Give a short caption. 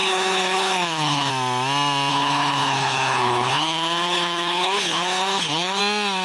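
Two-stroke chainsaw starting up and revving in short bursts.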